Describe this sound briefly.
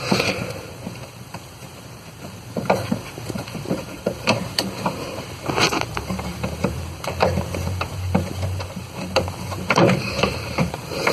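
Irregular light knocks, taps and scuffs of a rubber pedal pad being bent and tucked by hand onto a Jeep's metal clutch pedal.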